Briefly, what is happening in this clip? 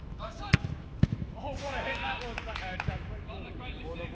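Players' voices calling across a football pitch.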